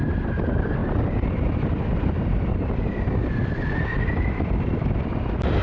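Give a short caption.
Motorcycle riding at road speed: a steady rush of wind and engine noise, with a thin whine that wavers slowly and unevenly up and down.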